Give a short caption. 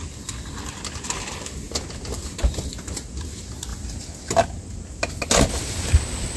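Scattered small clicks and knocks, as of objects being handled.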